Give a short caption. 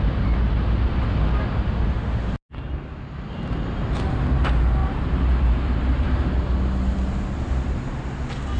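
Steady low rumble of road traffic, mixed with wind buffeting the microphone.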